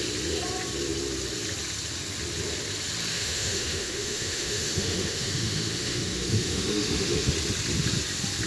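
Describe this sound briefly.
Steady sizzling of food frying in hot oil over an open fire.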